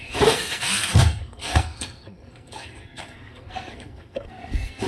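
1/24-scale micro RC monster truck with a brushless motor driving over carpet and cardboard ramps: short bursts of motor and tyre whir with a few hard thumps as it hits and lands, the loudest about a second in.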